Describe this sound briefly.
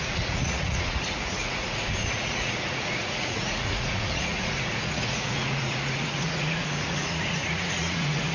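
A large flock of small birds perched in trees, with many overlapping chirps and chatters making a steady din.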